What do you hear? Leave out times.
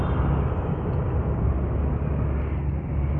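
Steady low rumble with a hiss of outdoor background noise.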